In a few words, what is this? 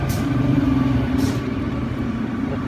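motor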